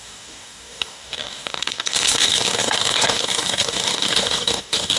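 Lutz Hielscher mini beam steam engine model running, its tiny double-acting cylinder and beam linkage clattering in a fast, even ticking. The ticking starts about two seconds in after near quiet, with a short break near the end.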